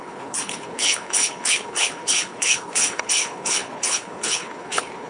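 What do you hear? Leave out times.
Ratcheting hand driver clicking as screws are driven back into a plastic lawnmower carburetor.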